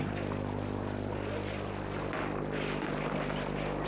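Ringside sound of an old boxing broadcast: a steady electrical hum under a hall murmur, with a few sharp knocks from about two seconds in, the first the loudest.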